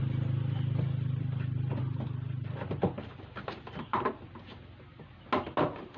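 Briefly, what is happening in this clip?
Plastic rear cover panel of a twin-tub washing machine being fitted into place.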